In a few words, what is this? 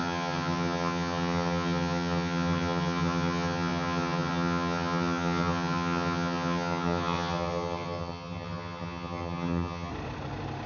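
fire truck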